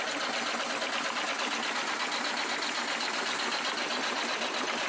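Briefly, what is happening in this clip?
Starter cranking a freshly overhauled Caterpillar 3406E diesel engine, a fast, even churning that keeps on without the engine catching. The engine is starved of fuel: a rag left inside is blocking the diesel from getting through.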